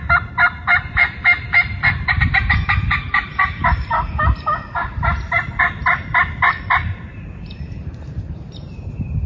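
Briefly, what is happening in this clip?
A hunter's turkey call imitating a hen.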